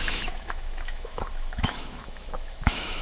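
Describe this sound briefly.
Close-miked sipping through a drinking straw: a few short sucking hisses, with wet mouth clicks and swallows between them.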